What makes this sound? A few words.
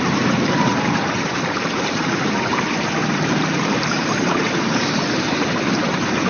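water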